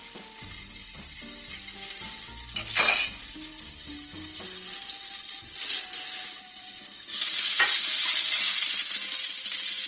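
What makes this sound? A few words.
frying fish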